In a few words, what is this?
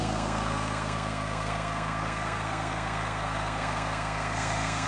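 lawn tractor engine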